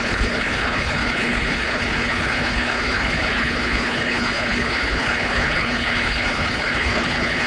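Small gas torch hissing steadily as it heats a tiny brass part for soldering, with a low steady hum underneath.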